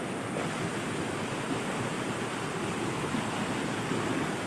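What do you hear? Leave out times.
Shallow rocky stream water rushing and splashing over stones in small cascades, a steady rush of water.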